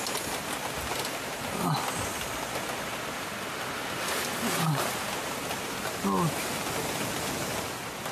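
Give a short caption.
Rain falling steadily on the car.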